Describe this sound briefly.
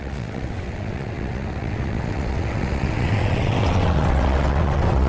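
A motor vehicle passing close by.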